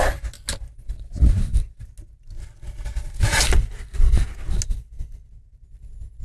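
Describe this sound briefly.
Handling and prying at a laptop's LCD panel and its plastic lid frame: scraping and rustling, with scattered clicks and a few louder scrapes.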